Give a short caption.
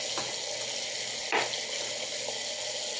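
Bacon sizzling steadily in a lidded cast-iron skillet, with a knife chopping onion on a cutting board.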